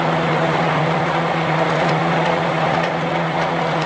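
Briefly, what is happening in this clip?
Blanchard Model 11 16-inch rotary surface grinder running under power: a steady low hum with a dense mechanical whir.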